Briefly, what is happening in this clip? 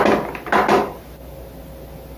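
Buttons on a Silvercrest SBB850E1 bread maker's control panel being pressed.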